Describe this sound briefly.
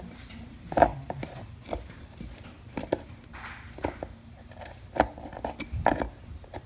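A tortoise scrabbling and climbing against a ceramic water bowl and a plastic hide: irregular sharp clicks and knocks of claws and shell on the hard surfaces, a few of them louder, with scratching in the substrate between them.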